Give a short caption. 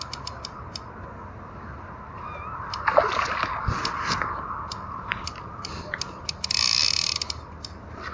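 A hooked common carp splashing at the surface as it is played in.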